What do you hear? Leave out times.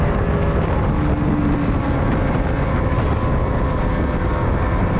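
Small fishing boat's engine running steadily under way through choppy water, over the rush of water and spray and wind on the microphone.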